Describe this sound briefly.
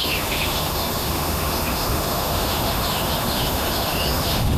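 Songbirds chirping and singing continuously over a low rumble.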